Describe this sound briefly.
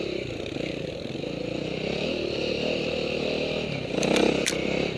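Dirt bike engine running and revving up and down, picked up by a helmet-mounted camera with a steady rush of wind and noise. A few knocks come through, and the two sharpest cracks.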